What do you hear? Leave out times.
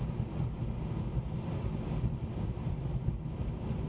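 A car driving on a city street: steady low rumble of engine and tyre road noise.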